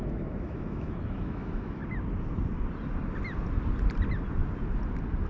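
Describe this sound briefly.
Shallow water sloshing and splashing around bare feet wading across a sandy flat.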